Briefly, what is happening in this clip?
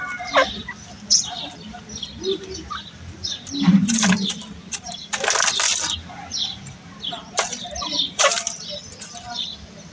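Grey francolins in a pen giving soft, scattered calls, including a few short drawn-out notes, among sharp clicks and rustles from the birds moving about.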